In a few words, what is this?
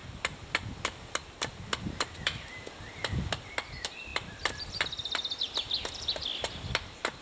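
knife batoning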